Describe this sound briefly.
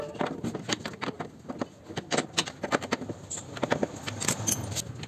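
Socket wrench tightening a nut on a scooter's steel body.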